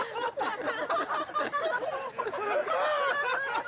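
Several people's excited voices, laughing and shouting over one another without clear words.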